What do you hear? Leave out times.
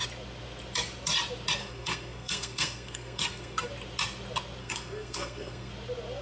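Long metal chopsticks tapping and scraping against the inside of a nonstick pot, picking at the last few noodles. The taps are irregular sharp clicks.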